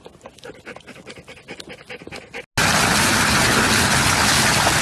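Soft wet licking sounds from dogs licking a cat, then, after a cut about two and a half seconds in, a much louder steady rush of splashing water from a foam-covered garden fountain.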